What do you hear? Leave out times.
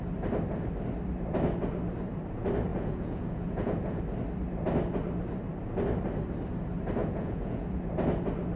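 JR West 225 series electric train crossing a steel railway bridge, heard from a middle car.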